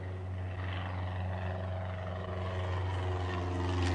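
Jet airliner engine drone: a steady low hum with a hiss above it, growing steadily louder, then cutting off abruptly.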